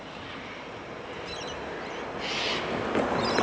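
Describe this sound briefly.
Road traffic with birds chirping.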